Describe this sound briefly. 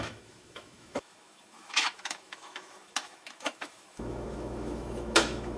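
Plastic water tank of a Gevi espresso machine being handled and fitted into place, giving scattered light clicks and knocks.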